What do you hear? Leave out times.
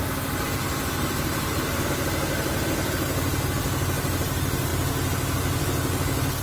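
An engine idling steadily, an even low hum that holds without change.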